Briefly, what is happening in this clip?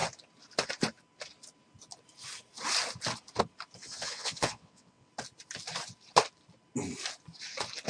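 Cardboard hobby boxes being handled on a table: picked up, slid and set down, with irregular knocks, scrapes and rustles. A faint steady tone runs underneath.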